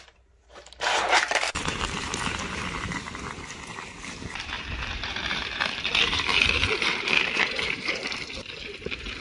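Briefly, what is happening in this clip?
Scattered light plastic clicks from a pill organizer being handled.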